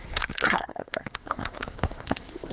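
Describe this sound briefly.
Water sloshing and gurgling around a diver's camera as it goes below the surface, heard muffled underwater.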